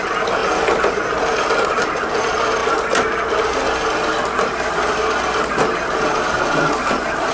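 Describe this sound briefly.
iRobot Create robot's drive motors whirring steadily as it drives across carpet.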